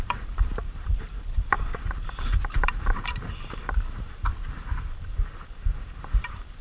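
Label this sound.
ice axe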